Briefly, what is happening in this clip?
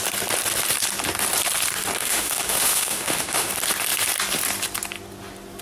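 Plastic bag of shredded mozzarella crinkling as hands squeeze and shake the cheese out onto a plate.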